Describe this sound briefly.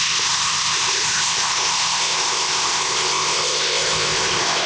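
Homemade swing-blade sawmill running, its V-twin engine driving a circular blade through a log at a steady speed.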